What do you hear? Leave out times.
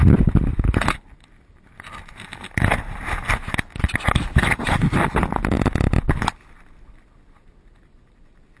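Handling and wind noise from an action camera strapped to a running dog's harness: rough, jolting buffeting with scraping and knocking as the dog moves. It comes in long loud stretches.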